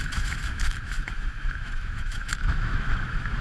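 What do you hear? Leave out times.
Wind noise on a GoPro Hero3's microphone while skiing downhill, a steady low rumble, with the continuous hiss of skis sliding over packed snow.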